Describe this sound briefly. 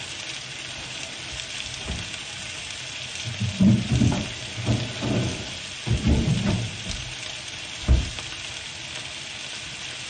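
Kitchen handling sounds as groceries are put away: a few knocks and thuds of items being set down and the fridge door being shut.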